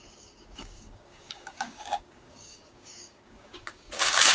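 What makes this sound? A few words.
rustling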